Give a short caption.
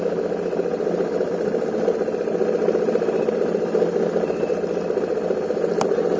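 Motorcycle engine idling steadily.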